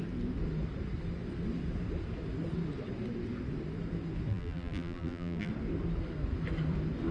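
Jet ski engines running out on the water: a steady low drone whose pitch wanders up and down as the craft speed up and slow.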